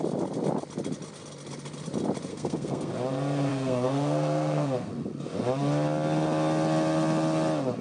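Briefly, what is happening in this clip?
Engine of a giant-scale model Fokker Dr.I triplane running on the ground while the model is held back.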